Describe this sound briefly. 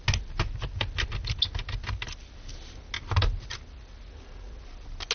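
Small screwdriver taking screws out of the plastic bottom case of an HP 6xx-series laptop: irregular sharp clicks and ticks of the metal tool and loose screws on the plastic, with low handling rumbles in between.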